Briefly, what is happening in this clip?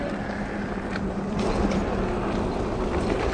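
E-bike riding on a paved path: a low rumble of wind and tyres.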